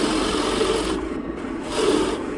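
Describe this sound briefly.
Drill press boring holes into a wooden board with a Forstner bit. The cutting noise swells and eases as the bit is fed in and drawn out several times.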